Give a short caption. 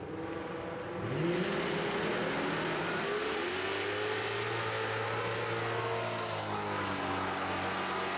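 Two drag cars, one a Ford Mustang, launching off the line at full throttle. The engines build at the line.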